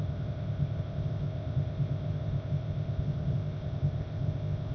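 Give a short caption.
Steady flight-deck noise of a Boeing 737-800 on final approach: an even low rumble of airflow and engines with a faint steady hum above it.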